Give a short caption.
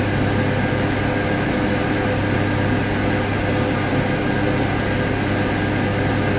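Steady electrical hum with a hiss and a few constant tones, unchanging throughout.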